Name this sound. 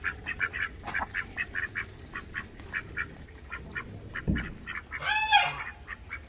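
duck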